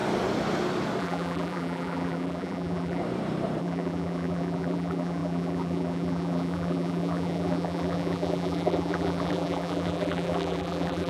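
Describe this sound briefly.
Tractor engine and front-mounted rotary snowblower running steadily while clearing snow.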